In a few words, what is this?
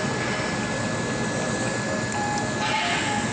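workshop ambience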